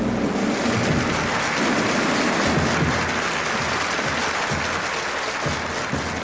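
Audience applause in a large hall that starts suddenly and holds steady, with slow, low drum beats joining underneath from about halfway through as the drum band marches in.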